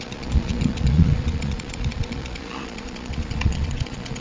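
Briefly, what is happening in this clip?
Logitech G304 gaming mouse buttons clicking rapidly and repeatedly on newly fitted Kailh GM red micro switches, a quick run of crisp, light clicks as the repaired buttons are tested.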